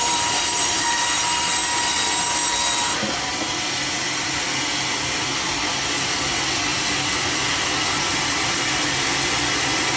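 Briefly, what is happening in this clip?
Homemade band sawmill running, its band blade sawing through a teak log with a steady whining hiss.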